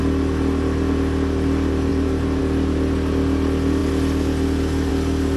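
The small sailboat's engine running steadily under way at an even pitch, a constant low hum.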